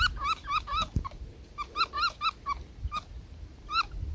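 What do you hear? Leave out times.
A bat caught by a snake squealing in distress.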